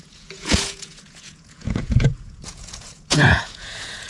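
Handling sounds of a metal cooking pot being tipped out and set down upside down on a bed of dry leaves: a sharp click, then a few dull thumps with leaf rustling.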